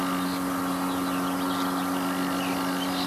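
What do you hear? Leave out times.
Small boat motor running at a steady pitch, an even hum while the boat travels.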